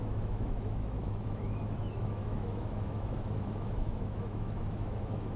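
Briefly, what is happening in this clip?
Steady outdoor background noise with a constant low hum.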